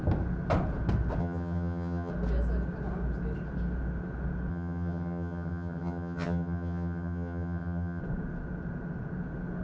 berlin, zionskirche - berlin, zionskirche, tower
zionskirche, tower, a freezing guy up there colects 1 euro from everybody who climbs up here. hum from an e-plus mobile phone antenna station.